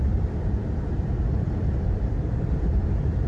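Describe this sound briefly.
Car cabin noise while driving on a snow-covered road: a steady low rumble of engine and tyres.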